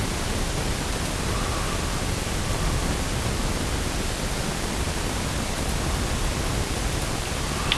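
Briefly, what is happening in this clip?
Steady hiss of a recording microphone's background noise.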